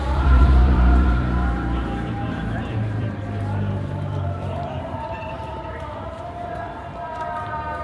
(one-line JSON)
{"title": "Multiple Adhan calls in the golden horn", "date": "2010-02-10 15:12:00", "description": "I stopped to record a noisy flute sound when suddenly many Adhan calls broke out", "latitude": "41.01", "longitude": "28.97", "altitude": "60", "timezone": "Europe/Tallinn"}